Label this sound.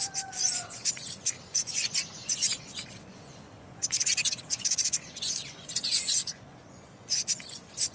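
bird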